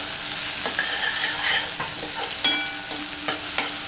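Chopped onion sizzling in hot oil in a steel kadhai, stirred with a spatula that scrapes and clicks against the pan. One sharp tap a little past halfway leaves a brief ring.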